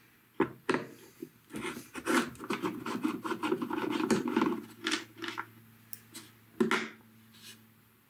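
Screwdriver backing a screw out of a rubber foot on the bottom panel of an 8-track deck's cabinet: a couple of clicks, then several seconds of scratchy grinding as the screw turns, and one sharp click near the end.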